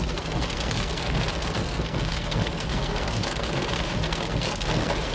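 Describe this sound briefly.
Heavy monsoon rain drumming on a car's windshield and roof, heard from inside the cabin, with a low steady hum underneath.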